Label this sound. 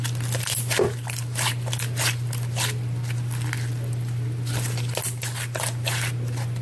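slime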